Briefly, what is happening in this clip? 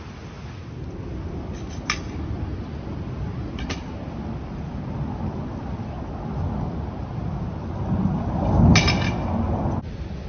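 Light metallic clinks over a steady low outdoor rumble: single clinks about a third and half way in.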